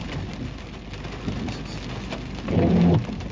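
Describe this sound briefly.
Rain pattering steadily on a car's windshield and roof, heard from inside the cabin.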